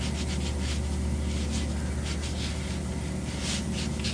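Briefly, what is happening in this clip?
A watercolor brush laying a wash across watercolor paper: faint, irregular soft scratches of the bristles on the paper, over a steady low hum.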